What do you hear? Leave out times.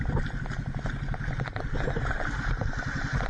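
Outrigger fishing boat's engine running steadily, its firing an even, rapid pulsing.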